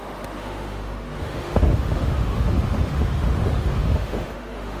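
A GE F12W14 box fan runs on high in reverse with a steady motor hum. From about a second in until about four seconds in, loud wind buffeting on the microphone drowns the hum out.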